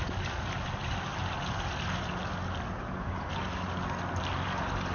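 Muddy water pouring steadily from a plastic bucket and splashing onto wet ground.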